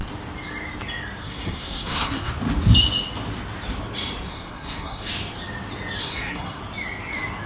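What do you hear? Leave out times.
Small birds chirping and tweeting in short scattered calls.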